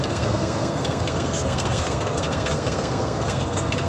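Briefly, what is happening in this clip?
Cabin noise of a BRTC bus cruising on the highway: a steady drone of engine and tyre noise with scattered rattles and clicks from the bodywork.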